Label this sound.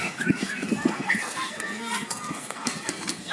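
human voices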